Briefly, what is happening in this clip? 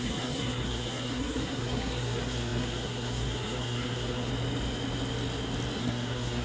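Z scale model passenger train running along the track: a steady low hum with a few faint light ticks.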